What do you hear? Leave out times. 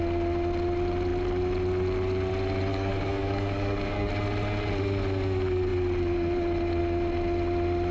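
F2 racing sidecar's engine heard on board.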